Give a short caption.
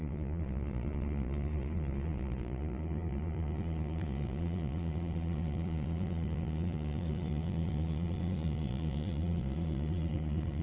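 Engine and road noise inside a moving coach bus's cabin.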